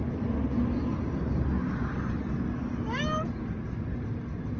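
A feral cat meows once about three seconds in: a short call rising in pitch.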